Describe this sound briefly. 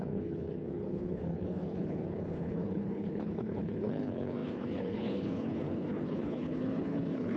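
Honda Grom's small single-cylinder four-stroke engine running while riding, its pitch drifting slowly up and down with the throttle.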